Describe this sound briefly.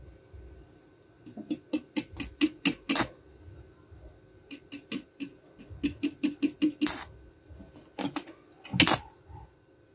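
Stick-welding rod striking and arcing on steel. First come scattered crackles and quick runs of ticking as the rod is tapped to strike the arc.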